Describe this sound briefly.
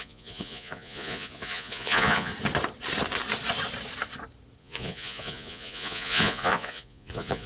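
Paper brochure sheets being leafed through by hand: irregular rustling and flicking as sheets are lifted and turned over.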